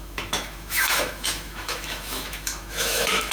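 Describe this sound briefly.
Metal clinks and knocks of a barrel-type sausage caulking gun being loaded by hand: the sealant sausage set into the metal tube and the plunger rod and end cap handled. A handful of separate sharp knocks with rustling between.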